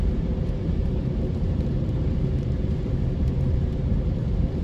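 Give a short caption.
Car cabin noise while driving on a wet road: a steady low rumble of tyres and engine.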